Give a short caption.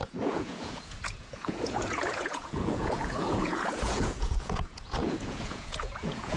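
Paddle strokes from an inflatable packraft: water splashing and dripping off a double-bladed paddle in repeated surges, with scattered sharp knocks.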